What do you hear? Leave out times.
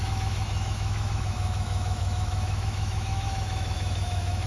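Air-cooled, turbocharged 3.3-litre flat-six of a 1989 Porsche 911 Turbo idling steadily, with a thin steady whine over the low engine note.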